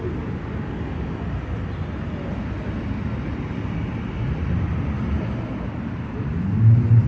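Low, steady rumble of road traffic, with a vehicle engine passing loudest about six and a half seconds in.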